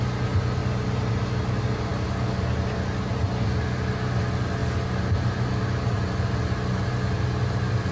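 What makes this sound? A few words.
machine hum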